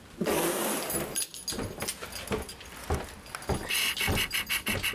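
Handling noise from a handheld camera: a burst of rustling about half a second in, then scattered knocks, and a rattling jangle near the end.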